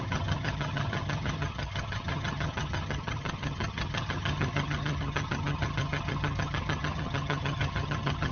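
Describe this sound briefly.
Kubota ZT140 single-cylinder diesel engine of a tractor running steadily while plowing, an even rapid beat with no let-up.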